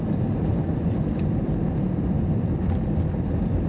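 Cabin noise of an Airbus A320-232 heard from a seat over the wing during its takeoff roll: the IAE V2500 turbofans at high thrust and the run along the wet runway make a loud, steady low rumble.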